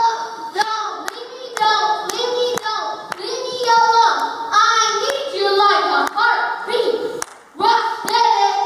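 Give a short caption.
A boy rapping into a handheld microphone in a rhythmic, half-sung chant, with sharp handclaps keeping a steady beat under the vocal.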